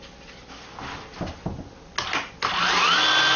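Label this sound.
belt sander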